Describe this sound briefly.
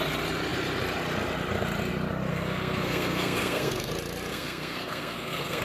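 Billy Goat power rake's small petrol engine running steadily under load while its spinning tines rip dead thatch out of the lawn, a constant engine drone with a rushing noise over it that swells and eases slightly as the machine is pushed along.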